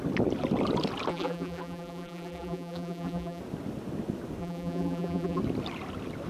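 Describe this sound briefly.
Kayak paddle strokes splashing and dripping into lake water, with water lapping along the hull of a Perception Sport Conduit 12 sit-on-top kayak.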